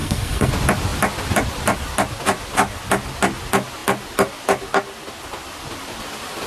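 A steady run of sharp, light taps, about three a second, that stops about four and a half seconds in.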